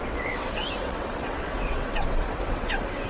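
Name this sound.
goose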